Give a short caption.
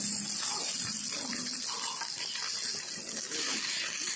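Marinated fish pieces frying in oil on a flat iron griddle: a steady sizzling hiss with scattered small crackles and clicks.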